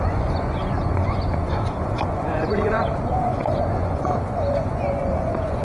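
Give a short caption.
Tennis balls being struck by rackets and bouncing on a hard court.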